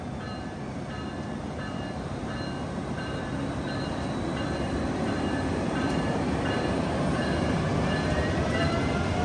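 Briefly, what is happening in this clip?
Amtrak Capitol Corridor passenger train pulling out of the station and picking up speed past the platform, led by a Siemens Charger diesel locomotive.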